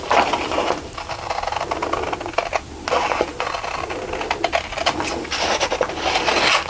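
Scissors snipping through a sheet of sublimation print paper, a run of short cuts with the paper rustling as it is handled; the snips come thicker near the end.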